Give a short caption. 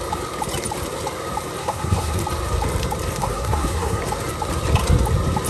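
A Burro autonomous farm robot driving along a row.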